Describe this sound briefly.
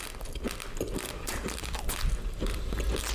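Close-miked chewing of raw basmati rice: a dense, irregular run of hard crunches as the dry grains are crushed between the teeth.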